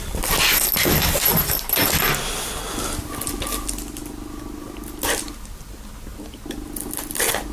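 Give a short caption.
Hands handling a folding knife and plastic CD cases.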